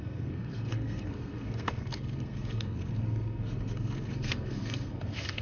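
Cardboard watercolour-set box being handled and its plastic paint tray slid out of the sleeve: a scattering of light clicks and scrapes, about half a second in and running to near the end. A steady low rumble runs beneath.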